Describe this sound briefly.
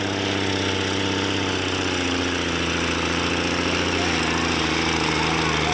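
Tractor engine running steadily.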